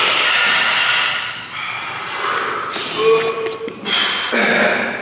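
A person's sharp, loud breath out about four and a half seconds in, after a steady hiss that fades about one and a half seconds in and a short hummed tone.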